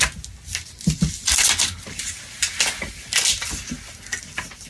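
A stack of glossy trading cards being handled and slid one off another, giving an irregular series of short swishes and light clicks.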